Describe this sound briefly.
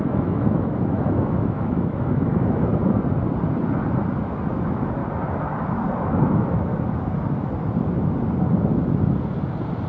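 Boeing 777-300ER's twin GE90 turbofans at climb power after takeoff.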